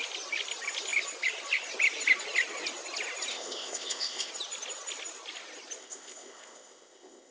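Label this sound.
birds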